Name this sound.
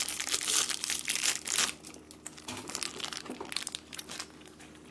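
plastic wrapper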